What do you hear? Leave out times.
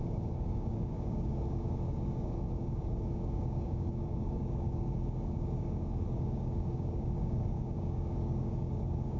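Piper Arrow's four-cylinder Lycoming engine and propeller droning steadily in flight, a constant low hum with no change in power.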